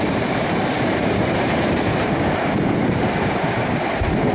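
Ocean surf breaking and washing up a sandy beach as a steady hiss, with wind on the microphone.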